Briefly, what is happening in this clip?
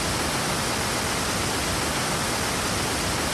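Pink noise test signal at a steady level.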